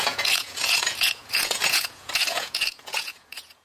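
Two metal shovel blades scraping and clinking against gritty soil in rapid, irregular strokes, as a trench surface is cleaned back. The strokes fade out near the end.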